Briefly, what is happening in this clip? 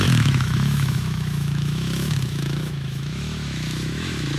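KTM 450 quad's single-cylinder four-stroke engine revving up and down again and again as the ATV is wheelied, its pitch rising and falling with the throttle.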